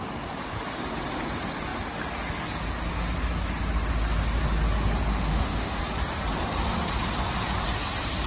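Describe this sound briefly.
Outdoor background noise.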